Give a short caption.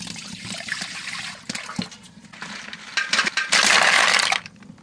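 Freshwater snails tipped from a wicker basket into an aluminium pan of water.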